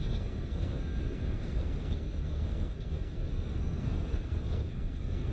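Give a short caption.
Wind rushing over the microphone of a camera on a moving motorcycle, with a low rumble from the bike and road underneath.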